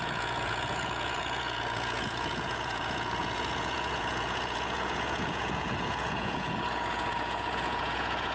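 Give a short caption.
Massey Ferguson tractor on crawler tracks running steadily under load while its rear rotary tiller churns dry soil, with a steady whine over the engine, growing louder as it comes closer.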